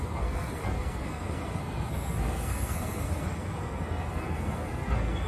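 Train of stainless railcars hauled by a DE-class diesel locomotive rolling past, a steady low rumble of wheels on the rails.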